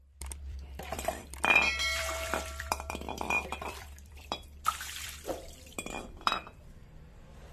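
Aluminium cylinder head from a Yamaha Mio J scooter being handled and set down on a tiled floor: a series of metallic clinks and knocks. The loudest comes about one and a half seconds in and rings briefly, with a few more single knocks later.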